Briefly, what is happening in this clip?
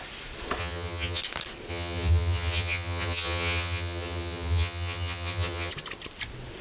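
Thinning scissors snipping close to the microphone: irregular runs of crisp clicks, with a comb moving nearby.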